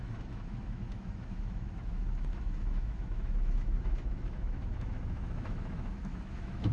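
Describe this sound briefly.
Car driving on a wet road, heard from inside the cabin: a steady low rumble of engine and tyres.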